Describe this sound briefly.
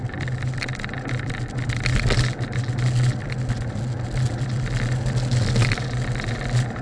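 Steady road and wind noise from a vehicle travelling at speed down a paved road, with a constant low hum and a few brief rattles.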